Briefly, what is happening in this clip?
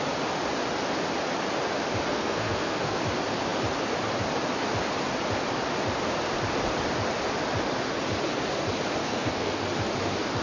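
Steady rushing of water pouring through a dam.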